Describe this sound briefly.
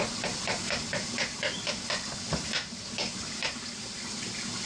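A plastic spoon knocking and scraping against a stainless steel sauté pan as ground beef and green peppers are stirred.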